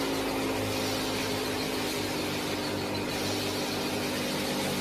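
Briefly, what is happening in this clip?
Small motor running steadily, a droning hum whose pitch drifts a little.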